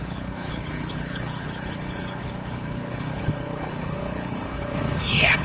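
A steady engine drone holding one even pitch throughout, with no change in speed.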